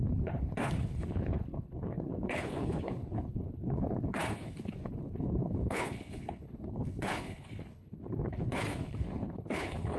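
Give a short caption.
Gunshots on an outdoor shooting range.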